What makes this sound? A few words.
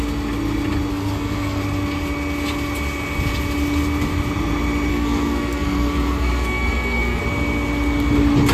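garbage truck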